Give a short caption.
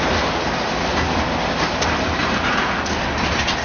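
Freight train's covered hopper cars rolling past, wheels clacking over the rail joints among scattered knocks.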